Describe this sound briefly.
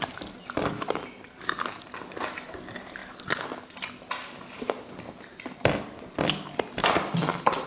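Close-up eating sounds: chewing with lip smacks, and fingers mixing rice and curry on a plate, giving irregular small clicks and wet taps with occasional louder clusters.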